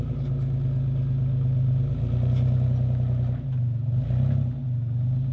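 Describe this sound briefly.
Third-generation Toyota 4Runner's engine running steadily at low revs as the truck crawls over a sandy ledge, heard up close.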